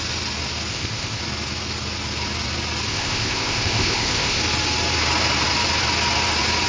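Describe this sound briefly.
Homemade band sawmill running steadily, its blade sawing a large trembesi (rain tree) timber.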